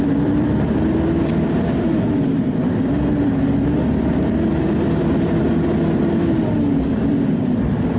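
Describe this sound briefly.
Scania 144L truck's V8 diesel engine pulling away under power, heard from inside the cab. Its note climbs and drops back several times as the driver shifts up through the gears, with a steady low drone underneath.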